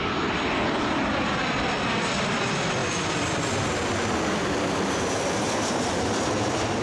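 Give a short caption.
Jet airliner's twin engines passing low overhead on final approach.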